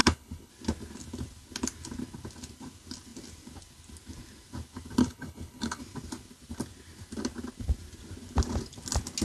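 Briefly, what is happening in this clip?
Small clicks, ticks and rustles of fingers twisting a wire nut off ceiling wires to free an RV light fixture, over a faint steady hum.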